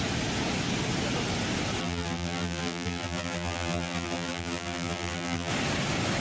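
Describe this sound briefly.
Niagara Falls pouring, a steady, loud rushing roar of falling water without a break.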